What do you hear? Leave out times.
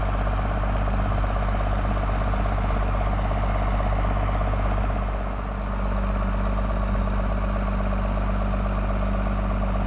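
Case MX110 tractor engine running steadily under load while pulling an umbilical slurry hose.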